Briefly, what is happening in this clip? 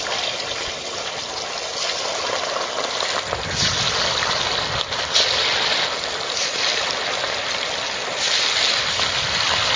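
Fish frying in hot oil in a pan.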